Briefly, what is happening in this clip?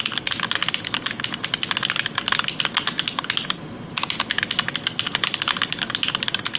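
Continuous typing on a kbdfans D65 mechanical keyboard with an aluminium plate, case foam and Gateron Ink Black v2 linear switches lubed with Krytox 205g0, under GMK keycaps: a dense, quick stream of keystrokes.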